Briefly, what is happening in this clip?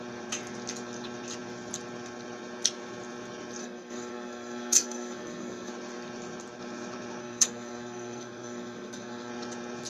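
Close-up eating sounds: irregular sharp clicks and smacks from chewing chicken adobo eaten by hand. Under them runs a steady electrical hum.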